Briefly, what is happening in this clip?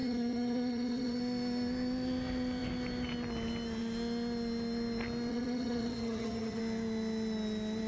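The TBS Discovery Pro quadcopter's four TBS 1000KV brushless motors and propellers whine steadily in flight, heard from the onboard camera.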